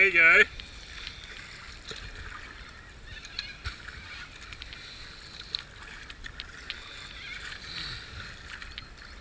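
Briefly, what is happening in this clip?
Kayak paddle strokes and water splashing and trickling along the hull as the kayak moves down the river, with small scattered splash clicks.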